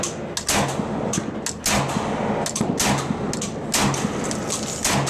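Saiga 12 semi-automatic 12-gauge shotgun firing rapidly, about ten shots in quick succession at uneven intervals of half a second to a second, each shot followed by ringing echo.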